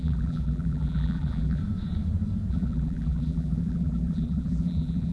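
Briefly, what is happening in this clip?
Steady low rumble of a car driving on a snow-covered road, heard from inside the cabin: tyre and engine noise.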